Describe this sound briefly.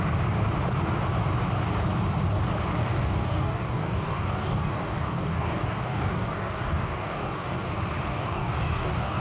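Surf breaking and washing up the shore, with wind buffeting the microphone: a loud, steady rush with no pauses.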